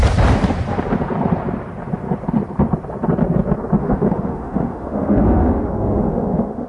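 Thunder: a sharp crack at the start, then a long rolling rumble with crackles that swells and ebbs.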